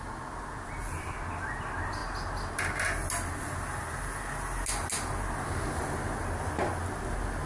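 A few sharp metallic clicks, the loudest a quick pair about five seconds in, from stainless-steel tongs tapping against the wire rack of an indoor electric grill, over a steady low background noise.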